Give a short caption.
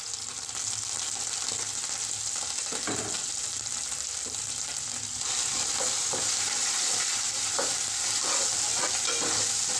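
Hot oil sizzling in a steel pot of tempering (mustard and cumin seeds, curry leaves, ginger paste) as turmeric powder is stirred in with a steel spoon, which scrapes and taps against the pot.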